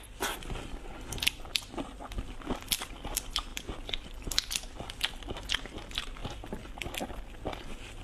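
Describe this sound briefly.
Close-miked eating: a person biting and chewing food picked up by hand, with many sharp crunches and crackles coming irregularly.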